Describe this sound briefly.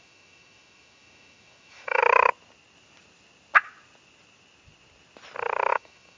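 Wild turkey hen purrs made on a diaphragm mouth call.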